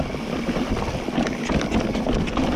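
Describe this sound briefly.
A mountain bike ridden fast down a dirt singletrack: a continuous rumbling rush from the tyres on dirt, broken by frequent sharp knocks and rattles as the bike goes over bumps.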